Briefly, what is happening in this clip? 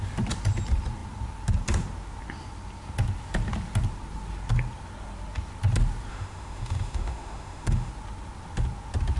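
Typing on a computer keyboard: irregular keystroke clicks and thuds, in short bursts with pauses between them.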